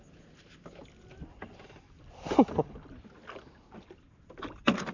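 Handling noise aboard a small fishing boat, with water lapping at the hull and scattered knocks and clatter. A short loud sound that falls in pitch comes about two and a half seconds in, and heavy knocks from the big cooler's lid come near the end.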